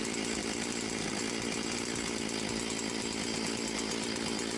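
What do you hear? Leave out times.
Echo CS-670 two-stroke chainsaw running steadily.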